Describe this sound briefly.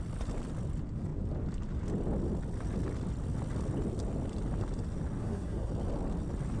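Wind rushing over the action camera's microphone as a mountain bike descends a dirt trail at speed, with tyre noise on the dirt and a few sharper knocks and rattles from the bike over bumps.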